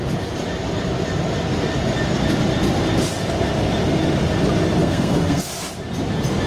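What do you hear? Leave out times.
Class 66 diesel-electric freight locomotive approaching under power.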